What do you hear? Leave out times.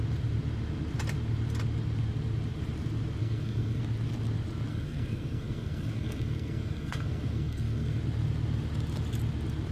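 Wood-shaving tinder and kindling being lit in a fire pit.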